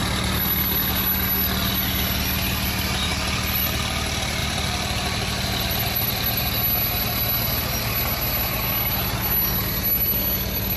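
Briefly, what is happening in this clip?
Pickup and hauler trucks towing race boats on trailers, their engines running in a steady drone.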